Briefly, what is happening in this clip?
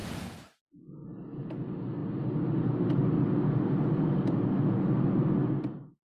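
Steady hissing noise in two stretches, each cut off abruptly, with short silences between them. The first stretch is an even hiss.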